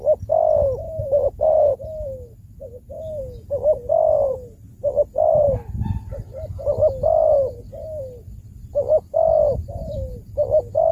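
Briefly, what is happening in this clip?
Spotted dove cooing over and over, in short phrases of two or three notes.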